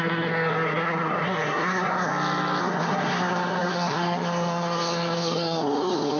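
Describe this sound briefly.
Racing drag boat's engine running loud and steady at speed on a setup run down the course.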